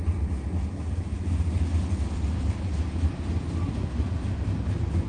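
Double-stack container well cars of a BNSF intermodal train rolling past, making a steady low rumble.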